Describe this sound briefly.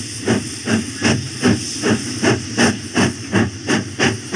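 Battery-operated toy steam train running on its track.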